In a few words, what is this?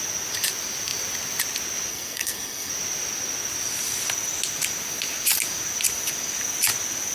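ferro rod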